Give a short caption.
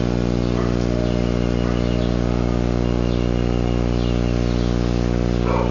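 A steady low hum with many even overtones, unchanging throughout.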